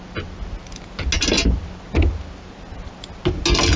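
Small metal hardware, bolts, a rubber bumper and the rack plate, being handled on a plastic folding table: a few short clicks and knocks, with a longer scraping rustle near the end.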